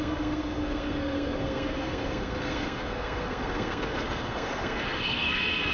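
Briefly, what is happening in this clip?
Wind and road rush on the microphone of a moving ride.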